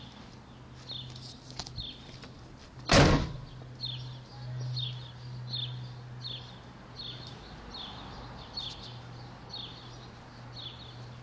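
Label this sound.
bird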